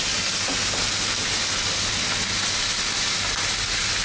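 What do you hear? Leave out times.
Pork medallions topped with pineapple and raclette cheese sizzling in a pan under a hot oven grill: a steady frying hiss with a few faint crackles.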